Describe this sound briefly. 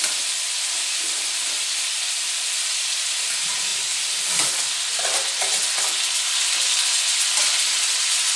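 Melted butter sizzling steadily in a wide pan as boiled crab legs are laid into it with metal tongs. A few light knocks of the tongs and legs against the pan come through over the hiss.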